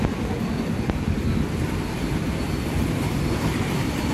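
Diesel engine of a passenger bus running steadily as the bus drives off across the stand: a constant low engine sound.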